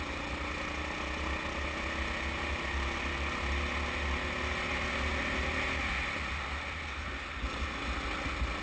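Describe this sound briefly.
Rental kart's Honda four-stroke engine under way.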